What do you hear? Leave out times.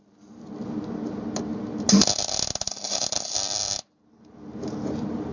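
MIG welder tack welding a nut to a thick steel plate on the underside of a car floor.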